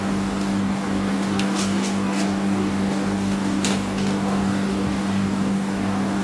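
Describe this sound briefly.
A steady low electrical hum fills the room.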